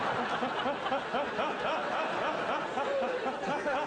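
Studio audience laughing, many overlapping laughs at once.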